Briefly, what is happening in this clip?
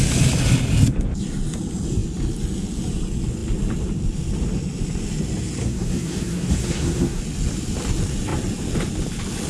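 Masking tape being peeled off a freshly painted non-skid deck.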